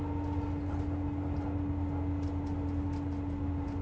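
Cummins ISL 8.9-litre turbocharged inline-six diesel of a 2005 New Flyer D40LF bus running steadily, a low rumble with a constant hum that holds the same pitch throughout.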